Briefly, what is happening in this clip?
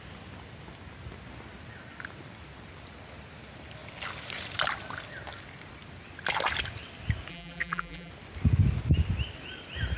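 A hand splashing and sloshing in a shallow muddy puddle while grabbing at a crab.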